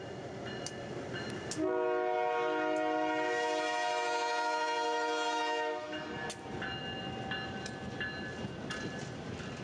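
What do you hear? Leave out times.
Air horn of an EMD SW1500 switcher locomotive sounding four long blasts as it approaches. After the last blast, the freight cars roll past with steel wheels running over the rails.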